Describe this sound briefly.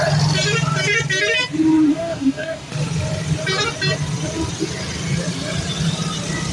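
A procession of motorcycles and scooters riding slowly past, their engines running in a steady low hum.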